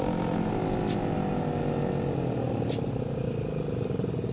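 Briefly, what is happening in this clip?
Stock Yamaha Jupiter MX 135's single-cylinder four-stroke engine winding down as the motorcycle slows to a stop. Its pitch falls steadily.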